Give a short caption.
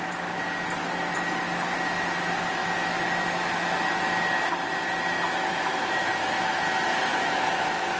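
Yellow Network Rail on-track maintenance machine running slowly past, its diesel engine running with a steady high whine.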